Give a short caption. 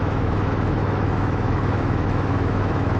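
Miniature Class 91 InterCity replica locomotive running along its track with a steady low drone.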